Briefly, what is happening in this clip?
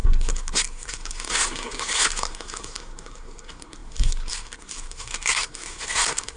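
Trading-card packs and box wrapping being torn open and crinkled, a rustle of paper and plastic that comes and goes, with about five sharp thumps of items knocked down on the table.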